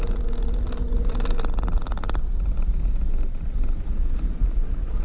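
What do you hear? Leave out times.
Vehicle driving on a rough gravel road, heard from inside: a steady low rumble of engine and tyres.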